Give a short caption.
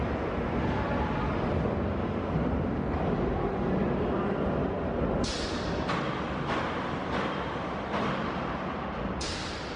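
Arrow Dynamics looping coaster train rolling along its steel track into an enclosed station with a steady rumble.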